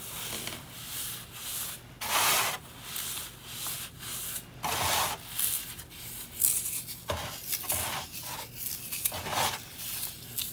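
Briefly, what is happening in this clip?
Fingers raking and squeezing crumbled dry floral foam mixed with gym chalk powder.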